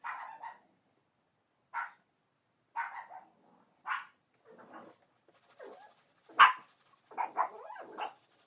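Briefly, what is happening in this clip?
A dog barking in short, irregular bursts, about a dozen in all.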